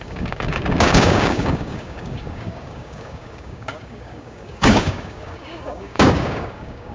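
Aerial firework shells bursting close overhead. A longer rumbling boom comes about a second in, then two sharp, loud bangs about four and a half and six seconds in, each trailing off in a rumble.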